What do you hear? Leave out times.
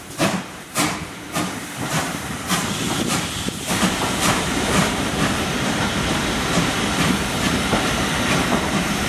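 GWR 'Modified Hall' 4-6-0 No. 6989 Wightwick Hall, a two-cylinder steam locomotive, starting a train.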